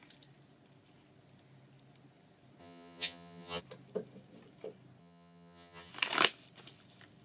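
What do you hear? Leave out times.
A knife cutting and tearing open a yellow mailer envelope.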